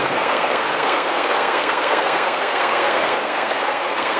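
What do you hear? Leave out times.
Heavy tropical downpour: a steady, dense rush of rain falling on the forest floor and on a tarp overhead.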